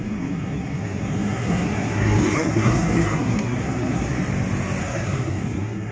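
A motor vehicle's engine running, swelling louder about two and a half seconds in and then fading away, as a vehicle going past does.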